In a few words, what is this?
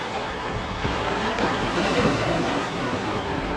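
waves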